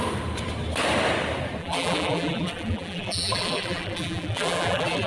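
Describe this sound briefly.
Badminton rackets striking a shuttlecock during a rally.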